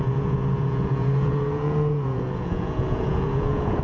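Snowmobile's two-stroke engine running under way at steady throttle; its note rises a little, then falls off about two seconds in.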